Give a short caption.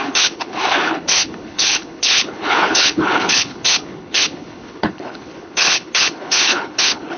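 Rust-Oleum aerosol spray-paint can hissing in many short bursts as paint is sprayed onto metal compressor parts.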